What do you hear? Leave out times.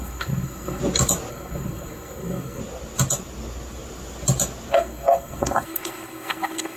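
Sparse, quiet taps and clicks of a plastic drink tumbler being handled and set on a wooden desk.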